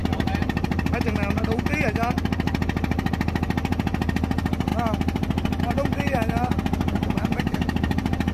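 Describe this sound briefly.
A small wooden boat's engine running steadily under way, a constant low drone that does not change.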